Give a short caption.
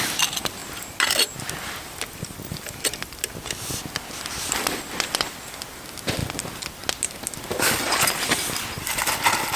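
Popcorn kernels popping inside a lidded stainless pot over a campfire: sharp pops and clicks at irregular intervals.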